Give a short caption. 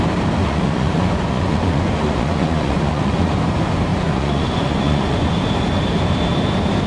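Onboard sound of a hypercar at full throttle from a standing start to about 240 mph.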